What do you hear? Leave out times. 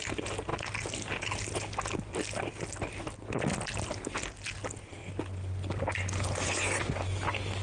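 Close-up eating sounds: a person biting and chewing a meal of fried pork sausage, rice and fresh greens.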